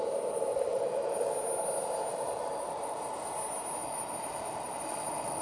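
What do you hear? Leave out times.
Radio-controlled model jet's engine whining steadily while it taxis, growing louder as it approaches.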